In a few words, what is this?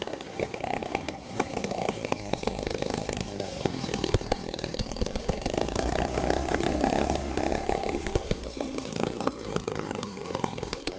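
chainsaw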